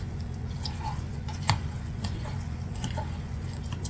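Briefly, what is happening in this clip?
A spoon folding thick, wet cornmeal batter in a glass bowl: soft sticky squelching with scattered clicks of the spoon against the glass.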